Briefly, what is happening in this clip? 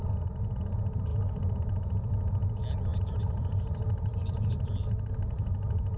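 Bike riding over stone paving: a steady loud low rumble with a constant hum.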